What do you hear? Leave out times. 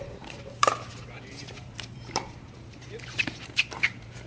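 Pickleball rally: paddles striking the hard plastic ball in a long string of sharp, irregularly spaced pops.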